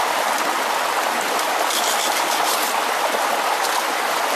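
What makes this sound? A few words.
stream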